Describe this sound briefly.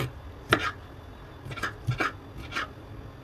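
Chef's knife cutting a lemon on a bamboo cutting board.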